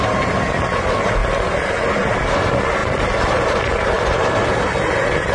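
Tractor engine sound running steadily, an even noise with no change in pitch or level.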